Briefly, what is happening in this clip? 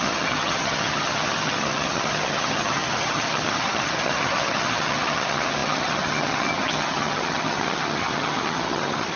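Creek water running over rocks in small rapids.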